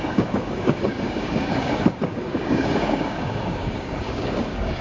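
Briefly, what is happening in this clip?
Electric multiple-unit passenger train passing close by, its wheels clattering on the rails.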